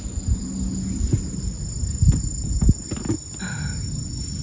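Insects trilling steadily at a high pitch, with a few dull thuds of footsteps about two to three seconds in and a short chirp just after.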